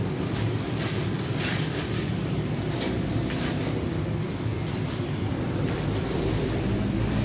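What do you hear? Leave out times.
Steady rumble of road traffic, with a handful of sharp clinks and scrapes as crushed ice is scooped from a cooler into a plastic cup.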